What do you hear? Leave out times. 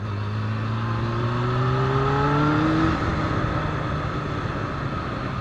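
Motorcycle engine accelerating and easing off through a run of corners, its pitch rising in about five separate climbs and falling back in between.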